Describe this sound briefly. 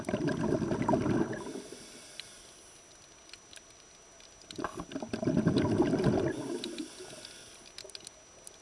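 Scuba diver breathing underwater through a regulator.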